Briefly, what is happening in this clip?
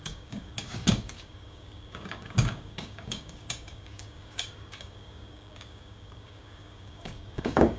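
Ratchet spanner turning the nut on a threaded-bolt puller to draw a taper roller bearing down onto a lathe spindle. A few scattered clicks and knocks come first.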